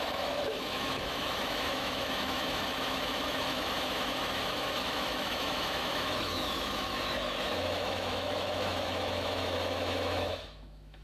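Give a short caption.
Countertop blender running at full speed, churning a thick basil pesto.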